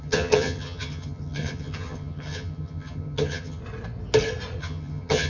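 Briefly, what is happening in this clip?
A long-handled metal spoon stirring soy milk in a stainless steel stockpot as it comes up to the boil.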